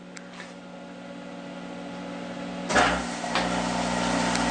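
Monarch 10EE lathe with its vacuum-tube Module drive humming steadily; about three seconds in, the spindle is engaged in forward and the DC drive motor and headstock start running at a low speed of a few hundred RPM, adding a steady whir with a low rumble.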